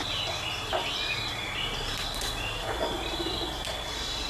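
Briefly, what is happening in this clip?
Outdoor ambience.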